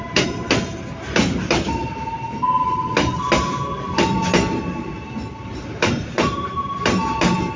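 Container freight train wagons rolling past, with the wheels clacking over rail joints in pairs, a pair every second or two. Under the clacks is a rumble and steady high-pitched metallic squeals that hold and change pitch, from the wheels and brakes as the train runs under a stop signal.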